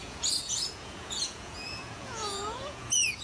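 Rainbow lorikeets chirping in short, high, scratchy calls, with a lower swooping note about two and a half seconds in and one loud falling screech near the end.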